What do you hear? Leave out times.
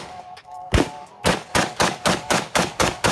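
AK-pattern rifles firing outdoors.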